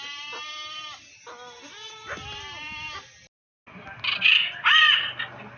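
Goats bleating, several overlapping wavering calls for about three and a half seconds. After a short gap, a scarlet macaw gives two loud, harsh squawks less than a second apart.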